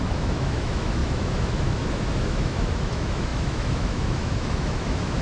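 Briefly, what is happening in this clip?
Steady rushing roar of the Krimml waterfall's falling water, heard from the path beside it.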